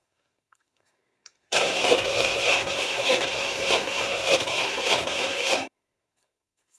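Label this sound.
engine cranking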